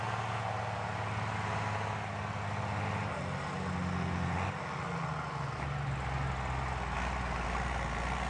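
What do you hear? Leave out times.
Heavy diesel farm machinery running steadily under load.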